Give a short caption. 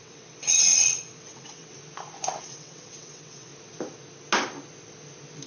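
Metal spoons and a small food-colouring bottle clinking against glass mixing bowls.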